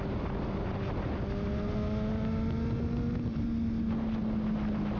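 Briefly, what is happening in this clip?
Honda CBR1000RR's inline-four engine running at freeway cruising speed, about 100 km/h, with steady wind noise on the microphone.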